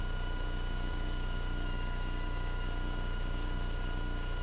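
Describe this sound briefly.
Steady electrical hum with several constant whining tones.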